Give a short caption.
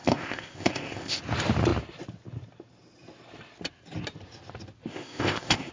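Hands working the plastic cabin-air-filter cover and trim up under the dashboard.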